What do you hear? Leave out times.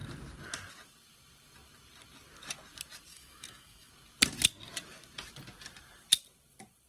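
Self-adjusting wire stripper clicking as its jaws grip and strip insulation off wire ends, with the wire rustling as it is handled.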